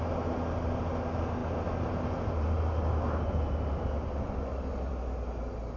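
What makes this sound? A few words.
motorcycle engine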